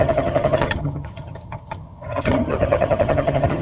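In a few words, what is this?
car engine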